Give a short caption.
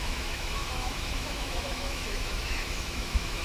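Aviary ambience: faint bird chirps over a steady background hum and distant murmur.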